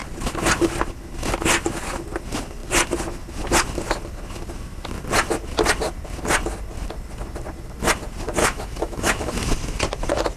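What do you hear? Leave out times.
Chalk drawn in short strokes along a long ruler on a chalkboard.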